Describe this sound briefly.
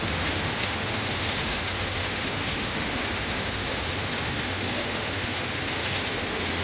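Heavy rain pouring steadily.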